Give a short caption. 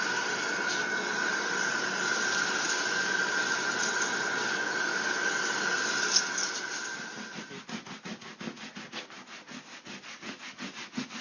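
Upholstery-cleaning extraction machine running with a steady whine and suction noise.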